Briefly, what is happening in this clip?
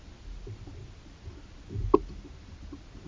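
Dull, irregular thumps and knocks from a fish being handled on a measuring board on a carpeted boat deck.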